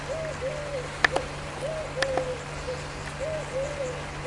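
A dove cooing in repeated three-note phrases, two arched coos and a short one, over a steady low hum. A sharp click sounds about a second in and another about two seconds in.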